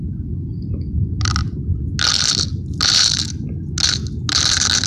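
Small aquarium gravel poured by hand into an empty clear plastic Tic Tac box, the stones clattering against the thin plastic. The clatter comes in several short bursts from about one and a half seconds in, then runs on longer near the end as more stones pour in.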